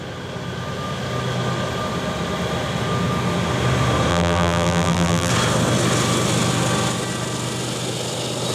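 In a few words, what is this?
freight train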